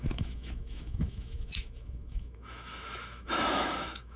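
Handling noises: scattered clicks and knocks as the camera and tools are moved about, with a breathy exhale about three seconds in.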